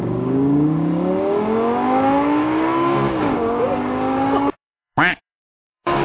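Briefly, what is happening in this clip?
2009 Lamborghini Gallardo LP560-4's V10 engine through a straight-pipe exhaust, heard from inside the cabin under hard acceleration: the pitch climbs, drops sharply at two upshifts and climbs again.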